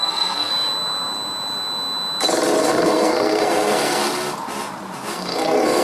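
An electric motor starts about two and a half seconds in and spins up a 9 kg flywheel coupled to a generator made from a 0.75 kW water pump motor, then runs with a steady hum. Before it starts there is a thin, high steady tone that stops as the motor starts.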